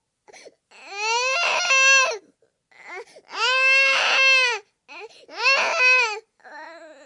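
A baby crying in drawn-out wails, each rising and falling in pitch and lasting about a second, with short gasping catches between them; three loud wails are followed near the end by a quieter one.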